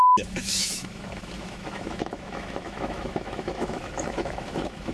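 A loud steady censor bleep with all other sound muted, cutting off a third of a second in; then a short hiss, and the Nissan Patrol's diesel engine running steadily, heard from inside the cabin as a low rumble with a faint hum and small knocks.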